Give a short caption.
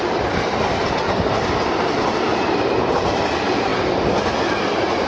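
Freight train hauled by an electric locomotive passing close by at speed. Its wagons' wheels on the rails make a loud, steady noise throughout.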